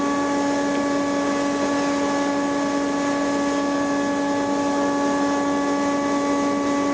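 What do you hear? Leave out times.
Sandblast cabinet at work: a steady motor hum runs under the blast gun's hiss as it sprays abrasive at a small metal part.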